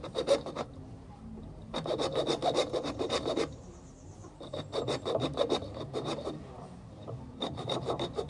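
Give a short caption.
A thin saw blade is drawn back and forth through the hard shell of a green calabash gourd, cutting a lid round its top.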